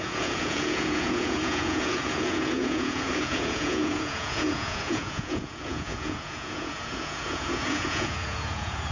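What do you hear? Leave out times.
Power drill spinning a paddle-type scraper on a long shaft inside a hollowed pumpkin, churning out the pulp and seeds. The motor's pitch wavers as the paddle meets the flesh, with scattered knocks.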